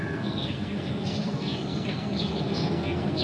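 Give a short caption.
Many small birds chirping continuously, short quick calls overlapping one another, over a steady low background rumble.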